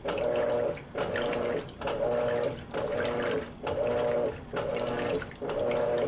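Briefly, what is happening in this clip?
Electrolux LWI13 washing machine agitating a load of towels in its wash cycle.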